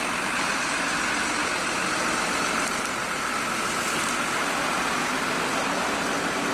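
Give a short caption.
Heavy trucks and cars passing close by in a slow line: diesel engines and tyres making a loud, steady roar, with a few faint shifting whines over it.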